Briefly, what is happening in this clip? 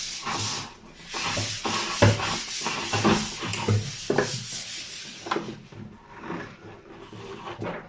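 Electrical cables being handled and worked into a consumer unit: steady rustling and rubbing of cable sheathing against the plastic enclosure, with scattered small clicks and knocks.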